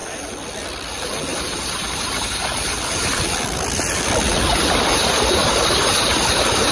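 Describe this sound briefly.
Seawater washing and splashing against a sea embankment.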